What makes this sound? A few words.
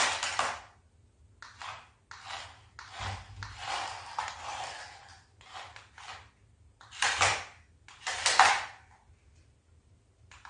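RC car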